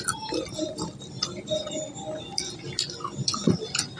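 Close-miked chewing and small wet mouth sounds, with scattered soft clicks as fingers pick rice and chicken off banana leaves.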